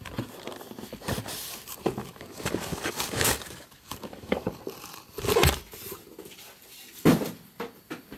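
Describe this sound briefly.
Plastic shrink wrap and cardboard being crinkled and torn by hand as sealed trading-card boxes are unwrapped, in irregular rustling bursts.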